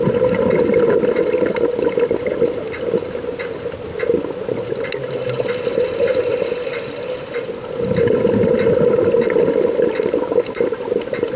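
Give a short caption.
Underwater scuba breathing.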